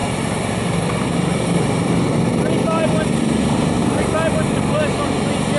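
Steady drone of a distant aircraft engine, with faint, indistinct voices over it from about halfway through.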